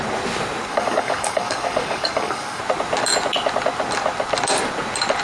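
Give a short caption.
Jelly beans clicking against a glass candy dish as a hand picks through them: scattered light clinks.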